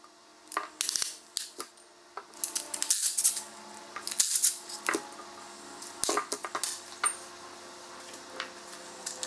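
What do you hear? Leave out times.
Hand tools and steel parts clicking and clinking as the bearing-cap bolts and caps come off a Suzuki Sidekick differential carrier.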